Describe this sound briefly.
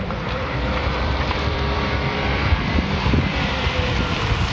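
An Infiniti G coupe's V6 engine, its note rising and falling with the throttle, grows louder as the car drives the autocross course and passes close by.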